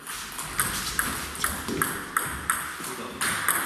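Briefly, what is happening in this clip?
Table tennis balls clicking off bats and tables in rallies, quick ticks in runs with short pauses between points, with a few short high squeaks here and there.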